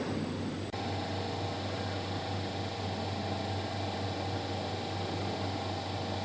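Automatic pipe welding machine running with a steady hum and hiss, which changes abruptly about half a second in and holds steady after that.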